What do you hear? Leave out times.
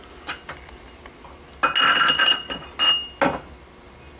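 Metal clinking and scraping as a bolt and its washers are handled and pushed through a metal jack plate mounting bracket by hand.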